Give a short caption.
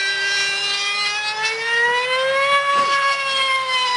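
F3D pylon-racing model aircraft's IR 40 two-stroke glow engine running flat out as the plane laps overhead.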